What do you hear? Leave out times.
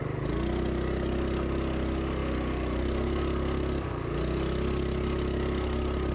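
Duromax 212cc single-cylinder four-stroke engine of a mini bike, running on propane under way. Its speed rises and falls several times as the throttle is opened and eased off.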